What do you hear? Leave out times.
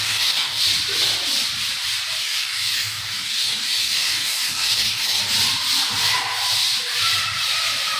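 A chalkboard duster rubbed across a chalkboard, wiping off chalk in quick, rhythmic back-and-forth strokes.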